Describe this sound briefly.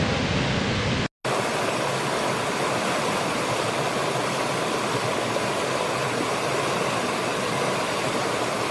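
Steady rushing roar of a waterfall.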